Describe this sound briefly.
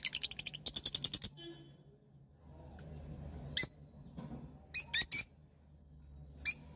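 Rosy-faced (peach-faced) lovebirds calling: shrill, high chirps in short rapid bursts.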